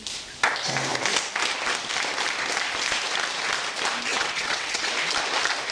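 A small group of people applauding, breaking into clapping about half a second in and keeping up a steady patter of claps.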